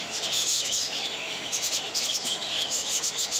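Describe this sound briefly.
A flock of budgerigars chattering and warbling all at once: a dense, unbroken stream of high chirps and squeaks.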